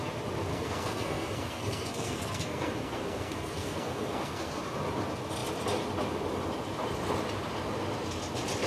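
LHB passenger coach running fast over rail track: a steady rolling rumble of wheels on rails, with scattered sharp clicks.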